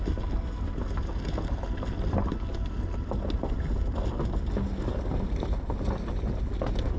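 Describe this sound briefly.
4x4 vehicle driving over a rough, unsurfaced off-road track: a steady low rumble with many scattered knocks and clatters from the wheels and suspension, and some wind noise on the microphone.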